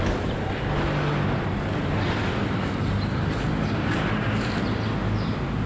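Steady low engine hum over a constant street background noise, with a few faint clicks.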